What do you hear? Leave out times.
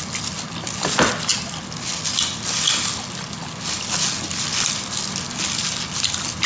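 Close-miked wet chewing and lip smacks from eating braised pork trotter, with sticky squishes as the meat is pulled apart by gloved hands. Scattered small clicks run over a low steady hum.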